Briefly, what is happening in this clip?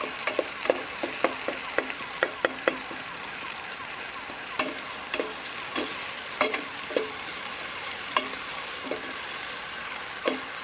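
Sliced onions sizzling in oil in a large aluminium pot while a ladle stirs them, knocking and scraping against the pot.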